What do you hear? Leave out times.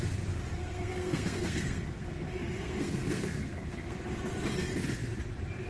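Double-stack intermodal container train rolling past at speed: a steady, loud rumble of steel wheels on the rails with an even, rhythmic clickety-clack from the passing well cars' wheels.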